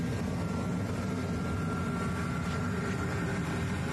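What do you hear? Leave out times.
Mr. Heater 75,000 BTU forced-air kerosene heater running just after ignition.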